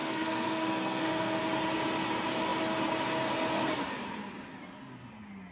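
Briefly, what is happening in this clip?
Vacuum cleaner running with a steady hiss and whine, its pitch shifting now and then as the nozzle works inside an emptied kitchen drawer, with a few brief louder rushes of air.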